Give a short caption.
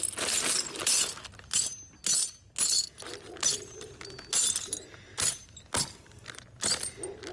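A hammer striking pieces of a blue glass vase inside a plastic zip-top bag on a concrete paver, breaking them smaller.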